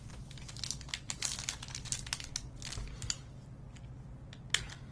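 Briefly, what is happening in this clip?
Foil wrapper of a 2019-20 Panini Select basketball card pack crinkling and tearing as it is ripped open by hand. Sharp crackles come in irregular bursts.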